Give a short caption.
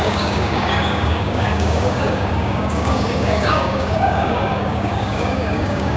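Indoor badminton hall ambience: sharp racket-on-shuttlecock hits and brief high shoe squeaks on the court floor, over a steady low hum, with voices in the background.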